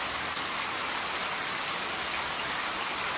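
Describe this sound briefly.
Steady rain falling on a wet, puddled walkway and foliage, with scattered single drops ticking.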